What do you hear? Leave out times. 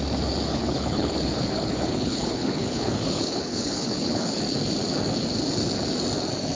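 Handheld gas torch on an extension hose burning steadily with a continuous rushing hiss as its flame scorches stained wood to brown it.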